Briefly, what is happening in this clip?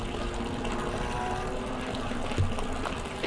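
A motor running steadily with a low hum, over an even rushing noise.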